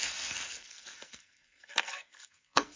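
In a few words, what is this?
bubble wrap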